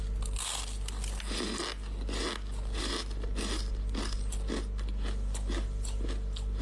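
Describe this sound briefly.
A person biting and chewing chunks of packed shaved ice: a dense, continuous run of crisp crunches. A steady low hum runs underneath.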